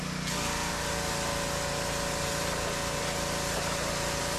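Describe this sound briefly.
Small gasoline engine of a pressure washer running steadily.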